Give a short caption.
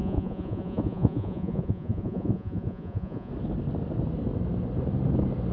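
Wind rumbling over the microphone of a camera on a moving bicycle, mixed with road traffic noise.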